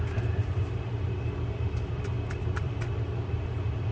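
Steady low hum with a few faint, light clicks, mostly between two and three seconds in, from handling the small parts of a partly disassembled baitcasting fishing reel.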